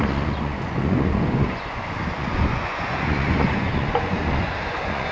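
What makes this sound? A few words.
wind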